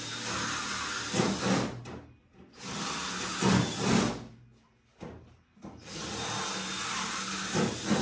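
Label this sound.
power drill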